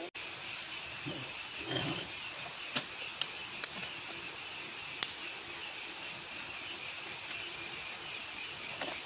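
Night insect chorus, crickets chirring in a steady high-pitched drone.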